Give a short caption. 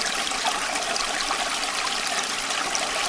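Humidifier bubbling: a steady trickle of water with many small pops.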